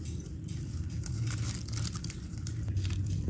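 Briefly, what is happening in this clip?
Dry rice paper crinkling and crackling as it is handled and torn to wrap food.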